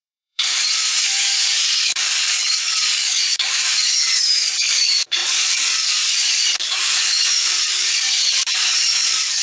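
Handheld circular saw cutting through a wooden board, starting about half a second in: a steady, hissing cut with a few short breaks.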